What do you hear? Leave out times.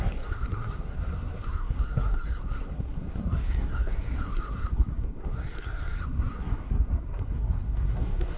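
Wind buffeting the microphone on a boat, a steady low rumble.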